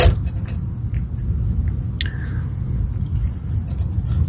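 Cutters snipping through a plastic zip tie: one loud, sharp snip just after the start, then a fainter click about two seconds later, with quiet handling noise between.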